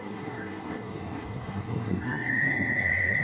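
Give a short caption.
Drowsy Indian ringneck parrot whistling a repeated phrase of clear notes.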